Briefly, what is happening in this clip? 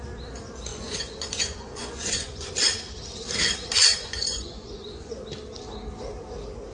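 Honeybees' wings buzzing faintly, a low wavering hum.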